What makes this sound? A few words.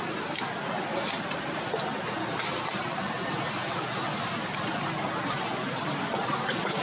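leaf rustling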